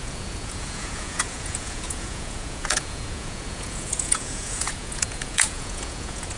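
A few scattered sharp clicks and ticks against a quiet background, two of them louder, about two and a half and five and a half seconds in.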